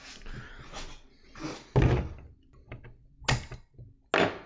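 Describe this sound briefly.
Knocks and a heavy thump of things being handled.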